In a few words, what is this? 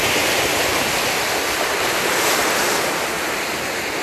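sea waves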